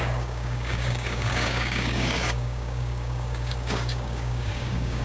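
Masking tape being peeled off the edge of watercolor paper: a steady ripping hiss for about two and a half seconds that cuts off suddenly, then a couple of faint ticks.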